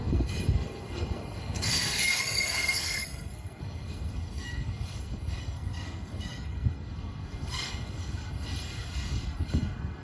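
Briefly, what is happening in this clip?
Freight cars rolling past close by, a steady heavy rumble of steel wheels on rail with several shrill bursts of wheel squeal over the first two-thirds.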